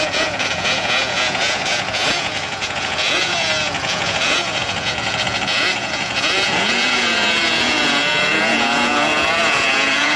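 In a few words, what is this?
ATV engine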